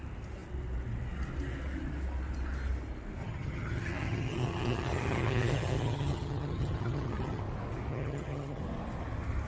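Steady road traffic on a wide multi-lane avenue: car and truck engines running low, with tyre noise on a slushy road. Around the middle one vehicle passes closer and louder, its engine note rising slowly.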